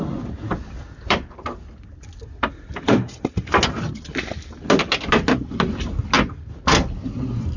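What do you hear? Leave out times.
Sharp knocks and clanks on an aluminium dinghy's hull as a weighted crab-pot rope is hauled in over the side by hand.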